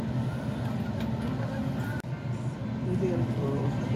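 City bus running, heard from inside the passenger cabin: a steady low engine and road rumble, with passengers' voices in the background near the end.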